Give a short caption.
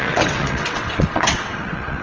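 Stainless steel belt-type vacuum packaging machine running with a steady hum.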